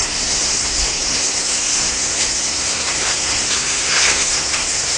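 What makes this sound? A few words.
pressure washer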